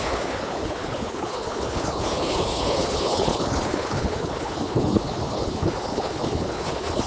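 Sea waves breaking and washing up a sandy beach, a steady rush of surf with wind buffeting the microphone.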